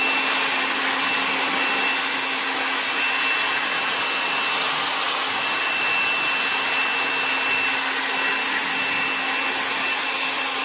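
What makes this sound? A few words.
air blower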